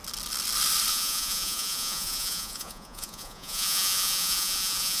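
Instant coffee granules pouring through a paper tube into a jar of shampoo base, a steady gritty hiss that breaks off briefly about three seconds in and then resumes.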